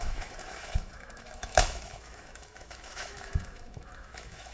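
Clear plastic packet rustling and crinkling as it is opened by hand to pull out a paper card, with a few sharp clicks and taps, the loudest about two seconds in.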